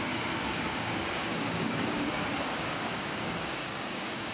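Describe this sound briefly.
Side-pole crash test of a 2020 Nissan Leaf.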